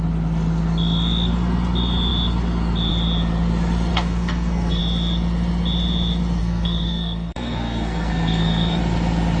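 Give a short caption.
A fire alarm beeps in the temporal-three evacuation pattern.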